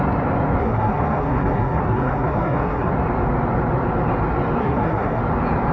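Steady road and running noise inside the cabin of a Honda Fit Shuttle Hybrid on the move, slowing under regenerative braking.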